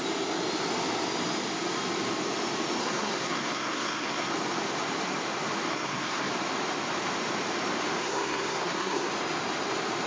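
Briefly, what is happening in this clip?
Kerosene-fired model gas turbine of a 5-inch gauge GT3 locomotive running, a steady rushing noise topped by a high whine.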